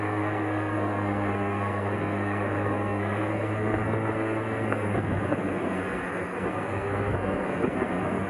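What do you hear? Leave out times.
Street go-kart engine running steadily with road noise while driving.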